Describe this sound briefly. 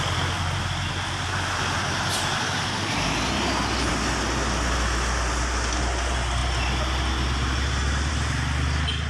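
Road traffic going past close by, cars and a heavy container truck.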